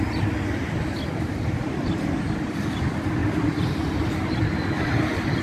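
Wind buffeting the microphone outdoors: a steady, rough rumble with a low hum under it.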